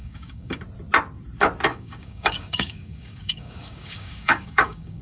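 Sharp metal clicks and clinks, about seven of them spaced unevenly, from an adjustable wrench clamped on a 1994 Mazda Miata's sheet-metal pinch weld as it is levered to bend the crushed flange back into place.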